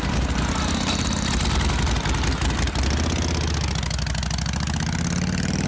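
Harley-Davidson chopper's V-twin engine running loud and rising in pitch as the motorcycle pulls away, then dropping away sharply near the end.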